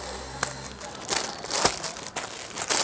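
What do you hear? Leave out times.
Saree packs in clear plastic covers crinkling as they are handled and laid down, in a string of short, irregular crackles.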